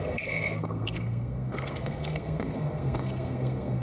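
Tennis rally on a hard court: a few sharp pops of rackets striking the ball, spaced irregularly, over a low steady arena hum.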